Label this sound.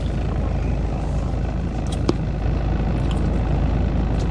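car engine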